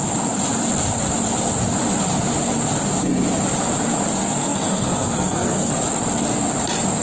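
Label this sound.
knitting needles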